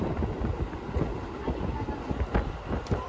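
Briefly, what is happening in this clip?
Train running on its rails, wheels clattering, heard by an open window.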